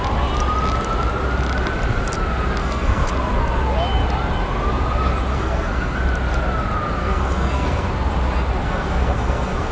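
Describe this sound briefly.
Emergency-vehicle siren in a slow wail.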